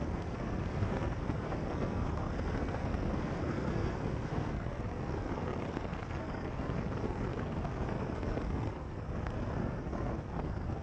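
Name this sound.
motorcycle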